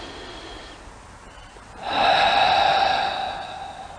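A man breathing out audibly through an open mouth: a long, breathy sigh that starts about two seconds in and fades over a second and a half.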